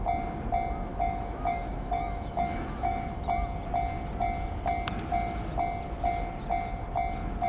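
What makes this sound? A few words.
level crossing bell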